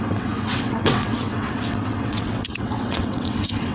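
Metal coins clinking together in a hand, with a couple of sharp metallic clinks about two and a half seconds in, over a steady low hum.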